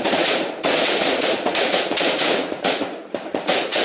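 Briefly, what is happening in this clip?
Many rifles firing at once along a firing line.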